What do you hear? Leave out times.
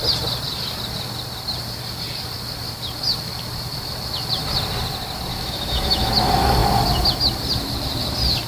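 A hen clucking low and chicks giving short, scattered peeps, over a steady high trill of insects.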